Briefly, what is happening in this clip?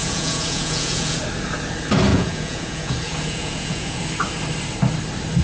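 Kitchen tap running into the sink.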